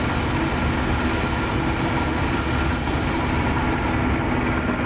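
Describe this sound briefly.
Tea-processing machinery running with a loud, steady mechanical din and a constant low hum.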